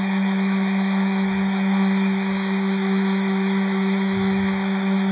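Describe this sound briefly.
Electric random orbital sander running steadily on a wooden veneer inlay, sanding it flat, with a steady motor hum under the rush of the pad.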